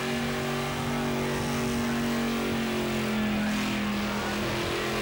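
Supercharged engine of a pink Holden Torana held at steady high revs during a burnout, its rear tyres spinning in smoke with a constant hiss. The engine note sags slightly about halfway through, then holds again.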